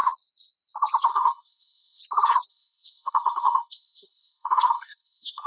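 Taiwan barbet calling: a short, rapid trill of knocking notes repeated about once a second, six times. A steady, high-pitched insect buzz runs underneath.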